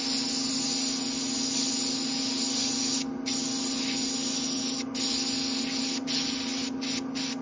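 Airbrush spraying paint in a steady hiss, with several short breaks in the spray during the second half. A steady low hum runs underneath.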